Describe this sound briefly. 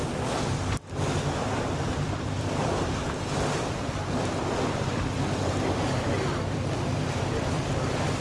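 A tour boat's engine running with a steady low hum, under heavy wind buffeting the microphone and water rushing past on choppy water.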